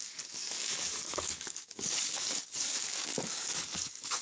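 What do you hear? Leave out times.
Bubble wrap crinkling and crackling as hands grip and pull at a tightly wrapped package.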